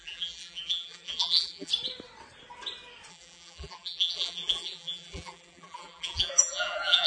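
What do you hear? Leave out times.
Caged goldfinches and canaries chirping and twittering: short high chirps repeat throughout.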